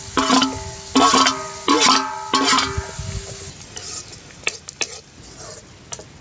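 A steel ladle knocks against a steel plate and a metal kadai, about five ringing clangs in the first three seconds as chopped onions and green chilli go into the pan. After that the onions sizzle in the hot pan, with light scraping clicks of the ladle as they are stirred.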